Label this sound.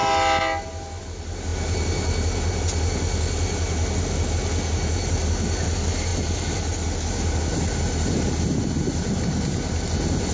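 diesel locomotive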